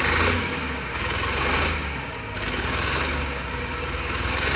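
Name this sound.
tractor engine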